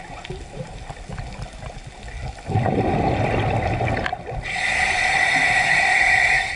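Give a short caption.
Scuba diver breathing through a regulator underwater.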